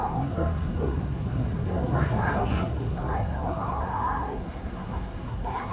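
Voices of other people talking in the background, some of them high-pitched.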